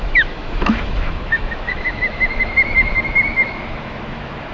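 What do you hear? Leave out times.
Wind rumbling on the microphone.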